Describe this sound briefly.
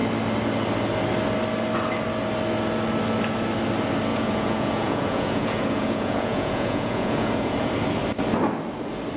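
JYT 550 butyl tape extruding machine running: a steady machine hum with a low drone and several held tones, with a few scattered clicks and knocks.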